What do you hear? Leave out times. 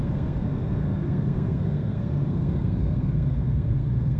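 Jet airliner's engines at taxi power heard from inside the cabin: a steady rumble with a constant mid-pitched tone running through it.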